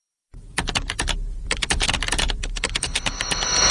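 Rapid clicking of typing on a keyboard, several keystrokes a second in runs with short pauses. Near the end the clicks give way to a louder swell with a high ringing tone.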